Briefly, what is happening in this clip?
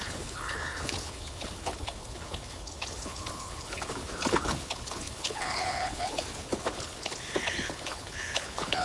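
Outdoor village ambience.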